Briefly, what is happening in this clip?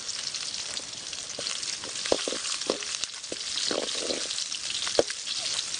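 Green chillies and onion sizzling steadily in oil in an aluminium pan over a wood fire, with scattered clicks and knocks of a metal slotted spoon stirring against the pan.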